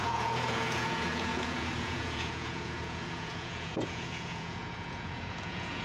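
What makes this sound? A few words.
soda pour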